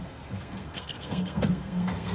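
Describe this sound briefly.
Self-service automatic bread slicer (MHS).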